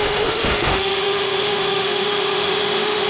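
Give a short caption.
Steady hiss with a constant buzzing tone from the audio channel of an analog 5.8 GHz FPV video receiver.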